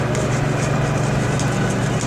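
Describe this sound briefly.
Trading cards being flipped through by hand: faint ticks and rustles of card stock.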